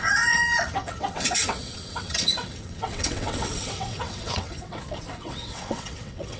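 A rooster crowing, the call ending about half a second in, followed by scattered light knocks and rattles as a wire-mesh cage door with a padlock is handled.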